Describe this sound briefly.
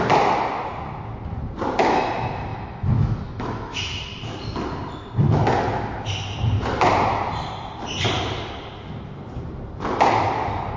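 A squash rally.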